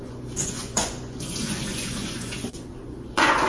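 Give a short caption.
Pasta water and boiled elbow macaroni being poured out of a cooking pot through a strainer.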